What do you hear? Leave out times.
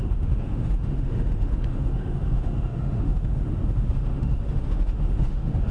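A car on the road: a steady, loud low rumble of engine and tyre noise, with a couple of sharp knocks late on.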